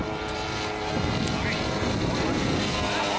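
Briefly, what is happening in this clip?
Engine and propeller of a radio-controlled scale Cessna 152 model in flight.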